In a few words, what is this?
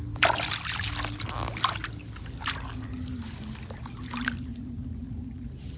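footsteps in water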